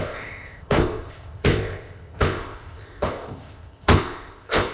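Footsteps climbing a flight of indoor stairs: seven thuds at an even pace, about one every three-quarters of a second.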